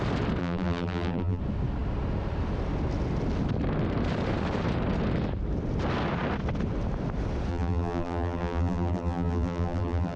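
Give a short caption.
Wind buffeting the microphone held out of the open window of a moving vehicle, a loud continuous rush over the rumble of road and engine.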